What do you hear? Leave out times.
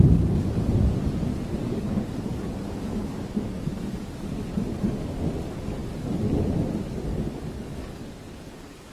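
Two long rolls of distant thunder over a steady hiss of rain.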